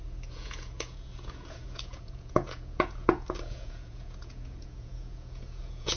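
Hard clear-plastic tube packaging handled and twisted in the hands: scattered clicks and taps of plastic as its ends are gripped and worked at in an attempt to open it, with a sharper click near the end.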